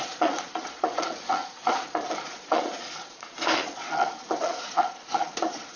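A spatula stirring small onions, dry red chillies, curry leaves, cumin and coriander seeds as they roast in oil in a nonstick kadai. It makes irregular scrapes and knocks against the pan, two to four a second.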